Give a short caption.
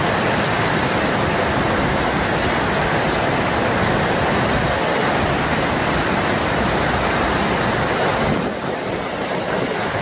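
Steady rushing of the whitewater in the Eisbach's standing river wave, fast water pouring over the step and breaking.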